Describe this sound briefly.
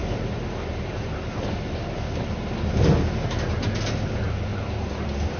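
Inside a moving Volvo B5LH hybrid double-decker bus: a steady low drivetrain hum and road noise.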